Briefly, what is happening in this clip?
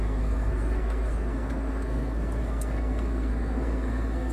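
Scania R440 truck's straight-six diesel engine and road noise heard from inside the cab while driving.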